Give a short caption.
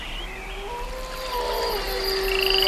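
A chorus of frogs and insects calling.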